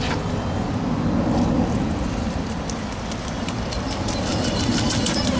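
Steady rushing of flowing river water, with a cluster of faint high ticks and small chirps about halfway through.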